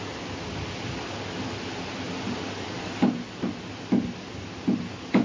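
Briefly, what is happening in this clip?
A butcher's heavy knife chopping mutton on a wooden chopping block.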